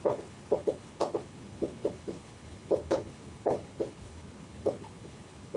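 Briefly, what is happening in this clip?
Marker pen on a whiteboard as letters and bonds are written: a string of faint, irregular light taps and ticks.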